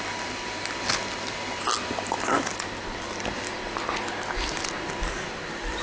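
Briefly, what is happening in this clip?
A person chewing a mouthful of raw wild rocket (arugula) leaves, with faint, irregular crunches and mouth clicks.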